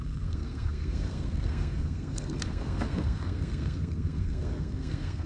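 Steady wind rumble on the microphone over water lapping at a kayak hull on open sea, with a few faint ticks near the middle.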